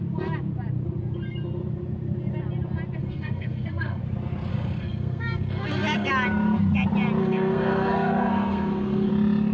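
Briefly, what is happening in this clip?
Car driving along a road, heard from inside the cabin.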